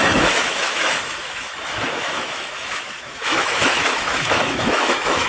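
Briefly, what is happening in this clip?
Water splashing, pouring and sloshing in a small pool.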